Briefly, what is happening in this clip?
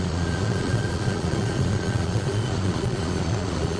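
Steady cockpit rumble of an Airbus A320 full flight simulator on approach: simulated jet engine and airflow noise, with a few faint steady whines over it.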